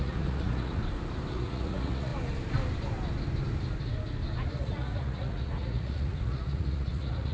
古風公園, Da’an Dist., Taipei City - Traditional markets and the park
Traditional markets and the park, Bird calls